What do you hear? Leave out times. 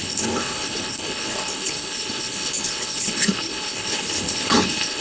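Rice-flour and jaggery rotis deep-frying in a kadhai of hot oil, a steady sizzle.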